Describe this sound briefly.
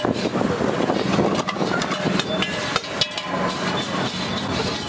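Metal spatula clinking and scraping on a large flat iron griddle as eggs are spread and chopped, with many sharp taps scattered through. A steady sizzle of egg cooking runs under it.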